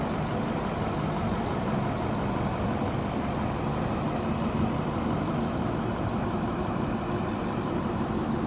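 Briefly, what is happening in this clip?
A vehicle engine running steadily, a large motor such as a bus or truck, heard as a constant drone without a break.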